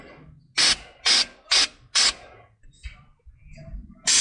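Aerosol spray paint can giving short hissing bursts, four in quick succession about a second in and another near the end, to paint bare, freshly ground metal on the front suspension.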